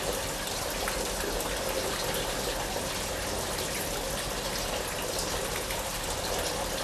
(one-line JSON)
{"title": "Volmerange-les-Mines, France - Eduard Stollen mine", "date": "2016-10-08 10:50:00", "description": "We are here in an extremely hard to reach mine. We opened the gates, in aim to let the water going out. Indeed, this mine was completely-totally flooded. We are here the first to enter inside this tunnel since decades, perhaps more. This is here the sounds of the walls oozing. Water oozes from the walls everywhere and fall in tubes, collecting water. After our visit, we closed the gates and slowly, the water flooded the tunnel again, letting the mine to its quiet death.", "latitude": "49.44", "longitude": "6.08", "altitude": "407", "timezone": "Europe/Paris"}